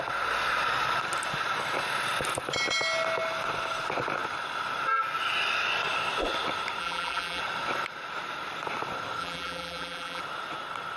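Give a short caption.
Road traffic noise heard from a bicycle.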